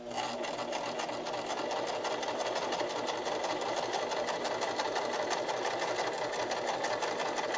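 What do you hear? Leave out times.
Brother LS-2125 electric sewing machine running steadily as it stitches a seam, the needle and feed going in a fast, even rhythm at a moderate speed.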